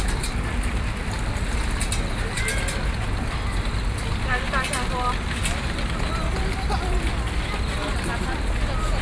淡水區竿蓁里, New Taipei City - Take a walk
Walking along the track beside the MRT, Take a walk, Bicycle voice, MRT trains
Please turn up the volume a little. Binaural recordings, Sony PCM D100+ Soundman OKM II
New Taipei City, Taiwan, 5 April 2014